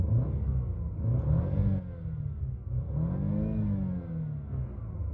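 A car engine revved while parked in Park, starting abruptly and rising and falling in pitch twice. The car is a BMW.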